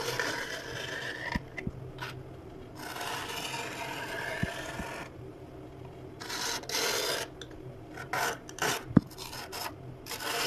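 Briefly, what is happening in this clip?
Soft scraping of thick freezer frost with a thin tool.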